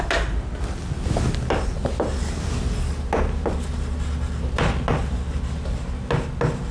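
Chalk writing on a chalkboard: irregular taps and short scratching strokes as a box and a label are drawn.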